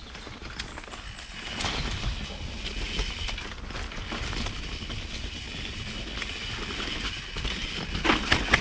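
Mountain bike riding down a rough dirt trail: a steady rumble of tyres on the ground and wind on the microphone, with the bike's chain and parts rattling. A cluster of sharper knocks comes near the end.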